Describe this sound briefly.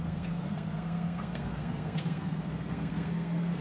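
Interior sound of a Scania L94UB CNG bus with a ZF automatic gearbox under way: a steady low engine drone, with whines from the driveline that rise and fall in pitch as the bus accelerates.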